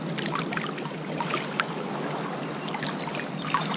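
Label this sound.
waves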